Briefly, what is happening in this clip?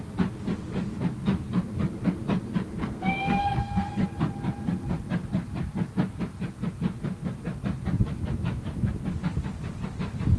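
GWR Small Prairie No. 4555 steam train passing and drawing away: sharp wheel clacks over the rail joints as the coaches roll by.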